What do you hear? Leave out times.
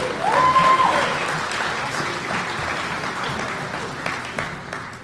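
Audience clapping for a graduate whose name has just been called.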